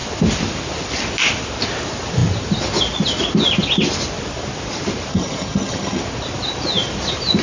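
A dry-erase marker squeaking faintly on a whiteboard in short strokes as words are written, in two bursts. A single sharp click comes about one and a half seconds in.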